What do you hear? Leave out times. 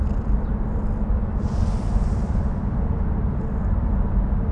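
Car driving, heard from inside the cabin: a steady low engine and road drone.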